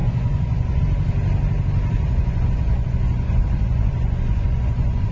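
A car driving along, giving a steady low rumble of engine and road noise.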